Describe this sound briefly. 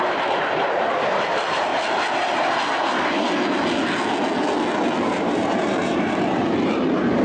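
Military fighter jets taking off and climbing out at full power, a loud continuous jet roar. Its tone sweeps slowly up and down as the aircraft move overhead and away.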